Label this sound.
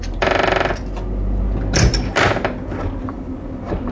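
door lock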